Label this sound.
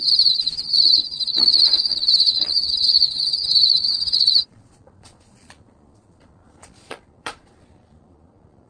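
cricket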